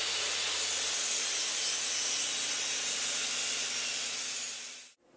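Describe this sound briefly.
Makita circular saw motor, driving an 8 1/4-inch finishing blade under a homemade table saw, starting and running up to speed.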